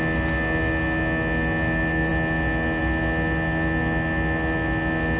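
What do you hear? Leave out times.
Airliner jet engines heard inside the passenger cabin during the climb after takeoff: a steady drone with a low rumble and several steady whining tones.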